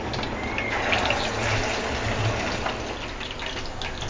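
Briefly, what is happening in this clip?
Hot oil bubbling and crackling in a frying pan.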